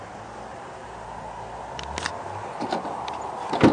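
Steady background hum with a couple of light clicks, then near the end a single sharp clunk as the rear liftgate handle of a 2007 Dodge Durango is pulled and its latch releases.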